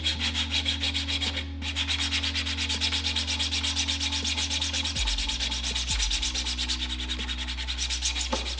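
Sanding sponge rubbed in quick back-and-forth strokes over a 3D-printed plastic camera body, wearing the glossy printed layer surface down to a matte finish. The strokes break off briefly about one and a half seconds in, then carry on.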